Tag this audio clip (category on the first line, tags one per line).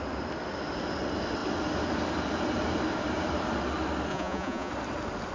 Soundscapes > Urban
tram
tramway
transportation
vehicle